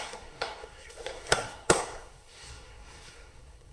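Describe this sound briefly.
Packaging being handled: a string of soft knocks and rustles.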